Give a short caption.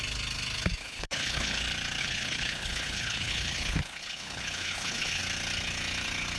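Outrigger pump boat's engine running steadily under way.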